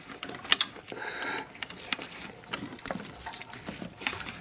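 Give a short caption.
Hand ratchet clicking in short, irregular bursts as it loosens the water pump pulley bolts.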